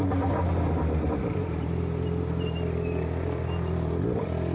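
Yamaha XJ6 inline-four motorcycle engine heard from the rider's seat, dropping in pitch as the bike slows, then idling steadily at a stop, with a brief change in pitch about four seconds in.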